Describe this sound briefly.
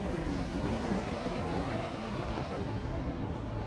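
Steady rush of wind buffeting the microphone, mixed with ocean surf washing on the beach.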